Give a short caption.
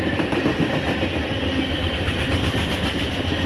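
CSX freight train of tank cars and covered hoppers rolling past close by: steel wheels rumbling and clacking over the rails.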